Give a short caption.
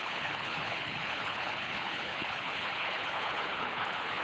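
Steady rain falling on dense trees, an even hiss, with a couple of sharp drip ticks.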